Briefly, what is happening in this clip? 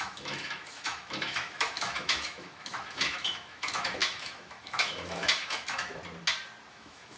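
Irregular metallic clanking, knocking and rattling with short squeaks as a Jeep 4.0L engine is hoisted out of the engine bay on a hydraulic shop engine hoist.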